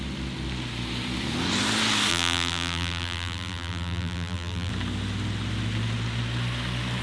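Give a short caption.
McLaren 600LT Spider's twin-turbo V8 pulling away at low speed.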